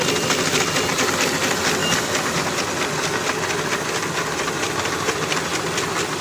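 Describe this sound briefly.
Automatic 12 mm jumbo paper straw packing machine running.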